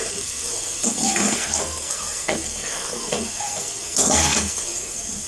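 A slotted steel spoon scrapes and clinks against a steel kadhai and plate several times as fried potato and broccoli stalk pieces are scooped out, with hot oil sizzling faintly underneath.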